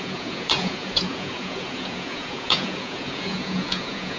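A few sharp single clicks of a computer mouse, two plain and two faint, spread over near silence.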